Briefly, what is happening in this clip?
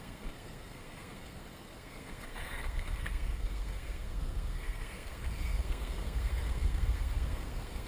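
Knocks and clatters in a plastic kayak's cockpit as a freshly landed Chinook salmon and the fishing gear are handled.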